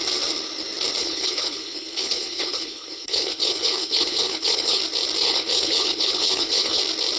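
Rail King toy train running on its track: a fast, even clicking of about five clicks a second, growing louder about three seconds in.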